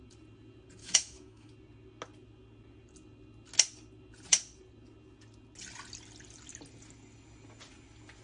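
Metal tongs clicking sharply against an earthenware pot three times, with a lighter tap between, as kimchi is set in. About five and a half seconds in, a soft, steady pour of liquid into the pot begins.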